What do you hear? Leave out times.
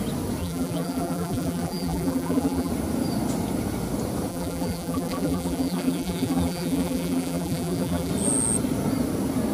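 Outdoor ambience.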